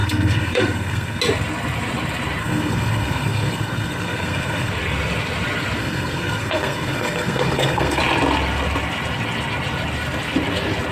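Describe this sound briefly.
Sliced onions sizzling in hot oil in a pot while a metal spoon stirs them, scraping and clicking sharply against the pot's sides, with a paste being stirred in.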